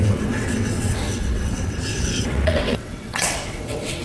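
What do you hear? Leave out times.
Small hand tool rubbing and scraping across a brass plate.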